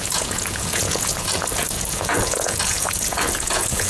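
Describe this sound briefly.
Oden broth boiling in a pot on a wood stove.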